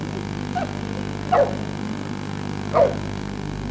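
A boxer dog barking three short times, each bark dropping in pitch, over a steady low hum.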